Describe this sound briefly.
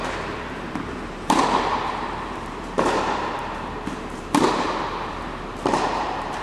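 Tennis balls struck by rackets in a steady groundstroke rally.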